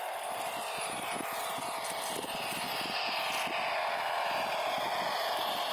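1/18-scale PRC QX-4 RC rock crawler driving under throttle over rock: a steady motor and gear whine that glides up and down in pitch as the load changes, with small irregular knocks from the tyres scrabbling on the rock. It starts suddenly and grows slowly louder.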